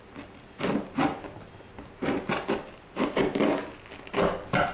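Scissors cutting through the packing tape on a cardboard mailing box, with the box scraping and crinkling as it is handled: a run of irregular scraping strokes starting about a second in.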